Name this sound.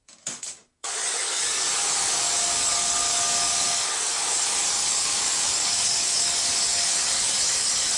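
chop saw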